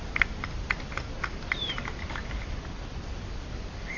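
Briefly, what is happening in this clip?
Songbird calls.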